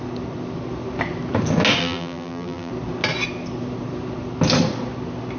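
Metal ladle skimming whey off set curd in an enamelled pot: about five faint, brief clinks and scrapes of the ladle against the pot, roughly a second apart.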